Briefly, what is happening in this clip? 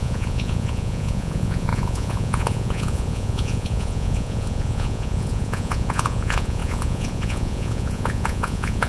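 Raccoon crunching dry cat-food kibble from a bowl: a run of small, irregular crunches and clicks.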